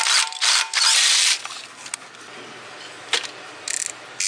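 Tools and hands being worked in an engine bay during a spark plug change: several short bursts of scraping and rustling in the first second and a half, a sharp click a little past three seconds, and two more bursts near the end.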